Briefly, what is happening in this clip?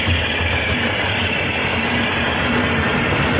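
OO gauge model train running past: a Bachmann Class 47 with a DCC sound decoder plays its diesel engine sound while the parcels vans' wheels rattle along the track.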